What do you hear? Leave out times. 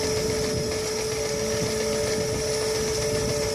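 Threshing machine drum running at speed.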